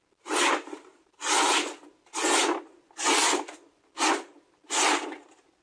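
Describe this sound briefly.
A freshly sharpened knife slicing through a sheet of printed paper.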